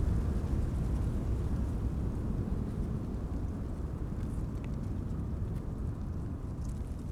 burg/wupper: nähe diederichstempel - the city, the country & me: dry leaves of a bush rustling in the wind
the city, the country & me: february 8, 2012
Solingen, Germany, 8 February